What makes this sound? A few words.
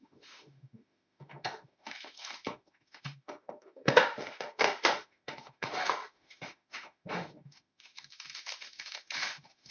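wrapper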